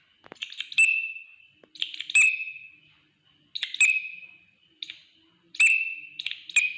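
A green katydid calls loudly with about seven harsh, shrill chirps, roughly one a second. Each chirp is a crackling rasp that trails into a short, slightly falling note.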